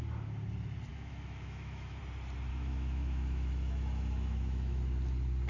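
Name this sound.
car exhaust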